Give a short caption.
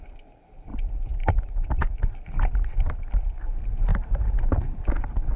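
Underwater noise from a diving camera: a low rumbling wash of water movement with scattered sharp clicks and knocks.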